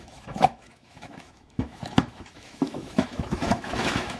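Cardboard box being handled and opened by hand: scattered knocks and taps on the cardboard, then a longer scratchy rustle near the end as the box comes open.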